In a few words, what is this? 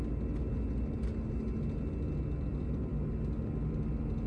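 jet engine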